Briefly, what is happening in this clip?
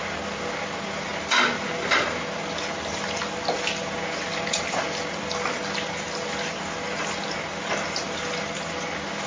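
Wet squishing and faint clicks of a hand kneading marinated chicken in a steel pan, over a steady electrical hum.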